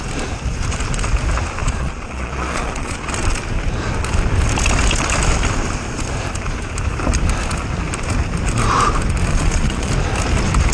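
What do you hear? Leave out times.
Mountain bike riding fast down a rough trail: tyres rumbling over stones and dirt, and the bike rattling with many small knocks.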